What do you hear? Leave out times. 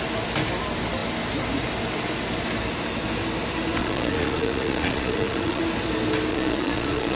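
Watermelon rind curry simmering and sizzling in a stainless steel pan with a steady hiss while a silicone spatula stirs it. A couple of sharp clicks of the spatula against the pan.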